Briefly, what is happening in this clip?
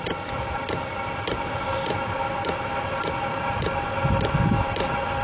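Diesel air heater starting up.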